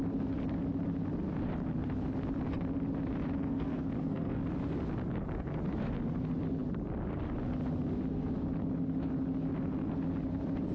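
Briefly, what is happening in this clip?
Powerboat engines running hard at speed, a steady drone that sags briefly a few times, mixed with wind buffeting the microphone and rushing spray.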